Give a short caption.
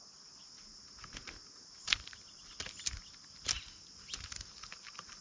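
Birds feeding on a mesh platform feeder: irregular sharp taps and knocks of beaks and feet on the seed and tray.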